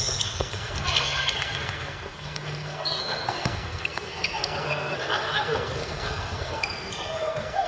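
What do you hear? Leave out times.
Basketball play on a wooden gym floor: the ball bouncing, short high-pitched sneaker squeaks, and players' indistinct shouts in a large echoing hall.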